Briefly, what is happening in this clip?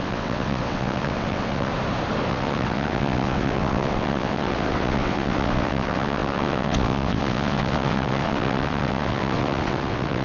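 Rushing water, a steady even hiss.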